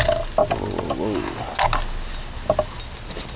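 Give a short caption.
Scattered taps and knocks of a freshly landed largemouth bass flopping on the line and being handled in a canoe.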